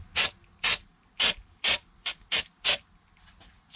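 Aerosol can of dye-penetrant developer spraying in about seven short bursts of hiss, each a fraction of a second, laying a light white coat on an aluminium cylinder head: the last step of a crack check.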